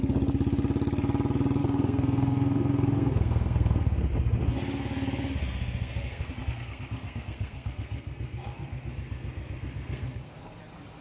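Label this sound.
motorcycle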